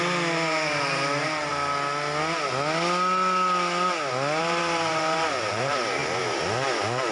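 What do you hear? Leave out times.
STIHL petrol chainsaw's two-stroke engine cutting lengthwise along a big log.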